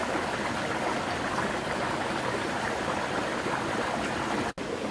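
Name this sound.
rushing noise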